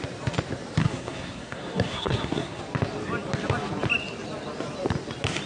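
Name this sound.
ball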